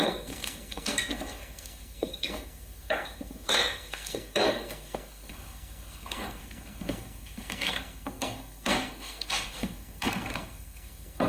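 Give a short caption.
Scattered clicks and knocks of plastic TV panel parts being handled and the back cover being fitted.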